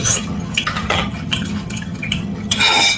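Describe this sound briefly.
Close-miked eating of sauced lamb bone marrow: wet, irregular mouth clicks and smacks from chewing, with a few longer sucking slurps, over a steady low hum.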